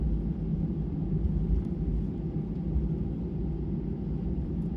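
Cabin noise inside an Airbus A320 as it taxis after landing: a steady low rumble of the engines and the wheels rolling on the taxiway.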